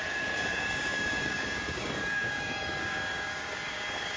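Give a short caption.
1:6 scale Vario Bo 105 model helicopter.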